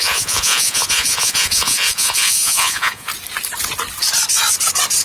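American bully dog panting rapidly with its mouth wide open, out of breath from jumping exercise.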